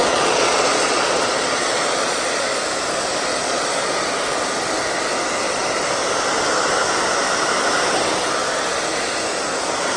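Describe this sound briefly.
Handheld hair dryer blowing steadily, drying fresh paint on a wooden box.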